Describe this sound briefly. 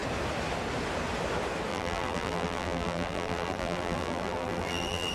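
Freight train of autorack cars rolling past, steel wheels rumbling steadily on the rails.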